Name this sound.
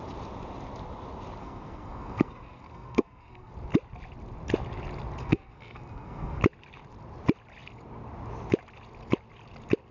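catfish clonk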